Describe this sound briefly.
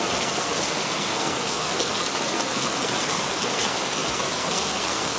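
Steady rain: an even hiss with fine scattered drop ticks.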